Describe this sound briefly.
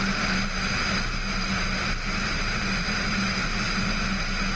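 VW Tiguan on the move, heard through a GoPro mounted on its hood.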